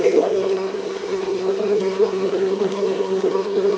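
A steady hum of a few low pitches held together, which comes in suddenly at the start.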